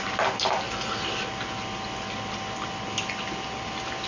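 A few short wet clicks and crackles from hands peeling and pulling apart sauce-covered shrimp and crab, the two loudest close together about half a second in, then only faint ticks over a steady low hum.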